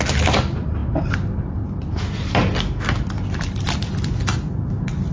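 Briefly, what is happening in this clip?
Cellophane and plastic packaging on stationery packs crinkling and rustling as they are handled, in irregular bursts.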